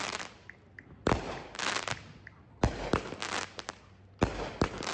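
A 49-shot consumer firework cake firing: three shots about a second and a half apart. Each is a low launch thump followed a fraction of a second later by the bang of the shell bursting, then a short crackling tail.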